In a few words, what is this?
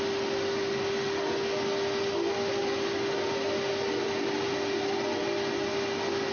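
vacuum cleaner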